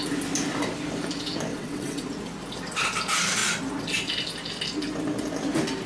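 Thin stream of water running from a kitchen tap into a stainless steel sink and spattering off a cat's head as it drinks, with a steady low hum underneath. About two and a half seconds in there is a louder burst of splashing.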